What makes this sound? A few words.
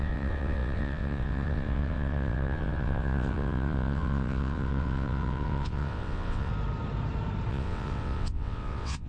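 helicopter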